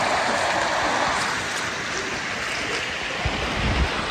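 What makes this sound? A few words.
river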